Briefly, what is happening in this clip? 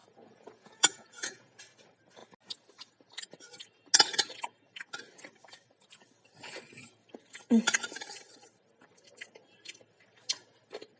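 Metal spoon clinking and scraping against a ceramic bowl, mixed with close-up chewing and slurping sounds of someone eating a boiled egg.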